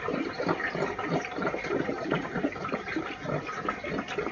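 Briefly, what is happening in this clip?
Aquarium filtration running: a steady, busy trickling and bubbling of circulating water in the tank.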